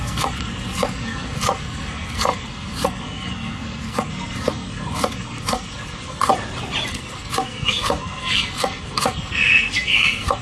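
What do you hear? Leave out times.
Cleaver chopping long beans on a wooden cutting board.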